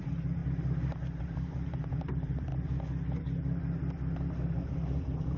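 Boat engine running with a steady low hum, with scattered knocks and rubbing from the camera being handled close to the microphone.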